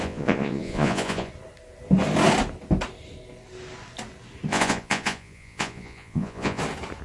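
Irregular knocks and clunks in a small room, several short ones spread over the seconds, the loudest about two seconds in.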